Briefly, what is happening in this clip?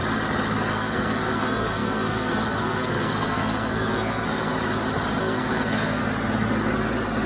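John Deere 5055D diesel tractor running steadily under load while pulling a John Deere 348 small square baler through windrowed hay, with engine hum and mechanical clatter from the working baler.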